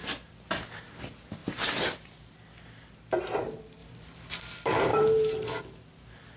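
Freshly sawn halves of aluminum tubing knocking and clinking against each other and the saw table as they are lifted apart: a handful of separate knocks, the loudest about four and a half seconds in, followed by a short metallic ring.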